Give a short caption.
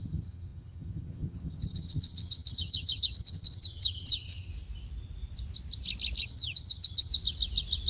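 Tree pipit singing.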